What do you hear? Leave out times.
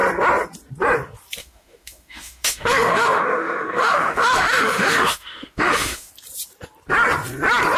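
A large Anatolian shepherd guard dog barking aggressively with bared teeth, in bursts of several barks with short pauses between them: a chained guard dog's warning at a stranger.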